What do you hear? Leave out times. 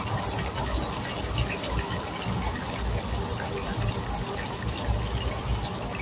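Chicken wings deep-frying in hot oil in a pan: a steady sizzle dotted with small pops and crackles.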